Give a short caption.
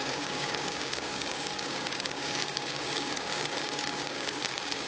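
Stick welding arc from a 7018 electrode crackling and sizzling steadily as a cap bead is run, the arc stable with no arc blow.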